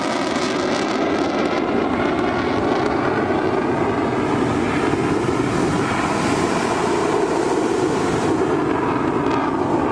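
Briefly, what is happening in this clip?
F/A-18 fighter jet's twin engines, a loud continuous jet roar as the aircraft manoeuvres overhead, with a sweeping, phasing hiss as its distance and angle change.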